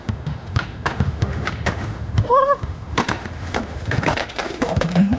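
A skateboard on a concrete court: its wheels roll and its wooden deck gives a string of sharp clacks against the ground and a ledge as a trick is tried. The run ends with the skater falling. A basketball bounces now and then.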